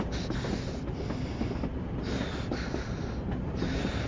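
Heavy, sniffing breaths from a man in distress, swelling and fading about once a second, over the steady rumble of a moving train carriage.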